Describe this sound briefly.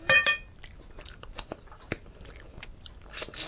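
Close-up eating sounds of a person biting and chewing mutton curry with rice, pulling the meat off the bone, with sharp mouth clicks and smacks at irregular intervals.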